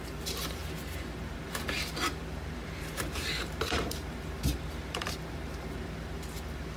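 Kitchen knife clicking and tapping against a plastic cutting board as habanero peppers are cut in half, with soft knocks of pepper halves being set on a plastic dehydrator tray. The sharpest click comes about four seconds in, followed by a duller thump. A steady low hum runs underneath.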